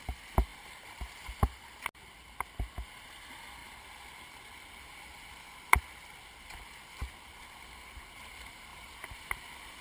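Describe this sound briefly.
Whitewater rapids rushing past a kayak, with frequent irregular sharp splashes and knocks as water and paddle strike the boat.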